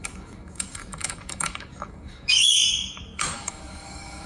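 Light clicks and jingles of the ignition key being turned on a 2009 Ducati 1198 S, then a loud high chirp about half a second long. After a sharp click about three and a half seconds in, a steady electric whir runs for about two seconds as the ignition comes on, typical of the fuel pump priming before a start.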